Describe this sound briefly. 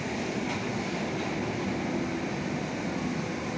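Berlin U-Bahn train running into an underground station and past along the platform.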